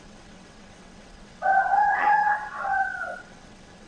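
A single faint animal call with a steady pitch, lasting nearly two seconds, starting about one and a half seconds in, over quiet room tone.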